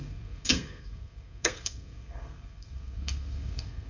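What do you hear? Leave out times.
Sparse light clicks and taps as hands handle heat tape and sublimation paper: a strip is taken from a desk tape dispenser and pressed down along the paper's edges.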